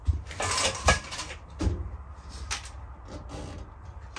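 A few scattered light knocks and a brief rustle, handling noise in a small room.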